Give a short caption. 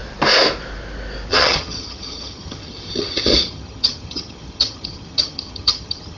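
A small clear plastic bottle of alcohol spray being handled and shaken: many light plastic clicks and rattles.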